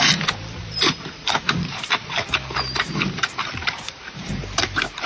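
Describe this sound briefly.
A giant panda chewing a bamboo shoot: a dense, irregular run of sharp crunches as it bites and chews.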